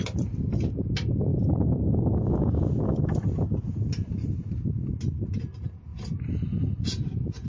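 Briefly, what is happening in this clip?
Small clicks, knocks and scrapes of hands and metal parts as a replacement DPF vaporizer is lined up and threaded in by hand under a van.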